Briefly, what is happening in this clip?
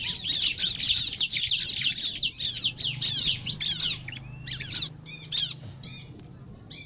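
Bar-winged prinia (ciblek) singing in long runs of rapid, high chirps.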